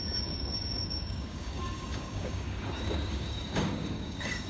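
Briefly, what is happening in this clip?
Freight cars of a CN manifest train rolling past on curving track. Steady low rumble of wheels on rail, with thin high wheel squeals that come and go, mostly in the first two-thirds.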